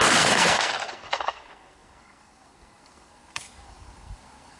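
A single shot from a Miroku MK70 Sporter 12-gauge over-and-under shotgun firing 00-SG buckshot, loud and sudden, ringing out for over a second. A short sharp click follows about three seconds later.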